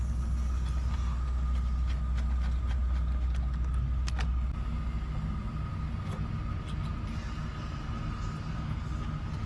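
Refrigeration vacuum pump running steadily, a deep rumble with a constant whine, evacuating the line set through hoses on the condenser's service valves. The deepest part of the rumble eases off about four and a half seconds in, and a few light metallic clicks come around the middle.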